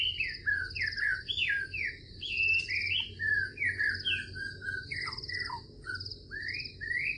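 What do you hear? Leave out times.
Songbirds chirping and singing in quick, varied phrases.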